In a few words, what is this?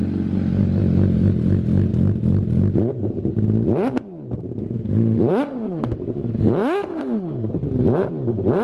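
motorcycle exhaust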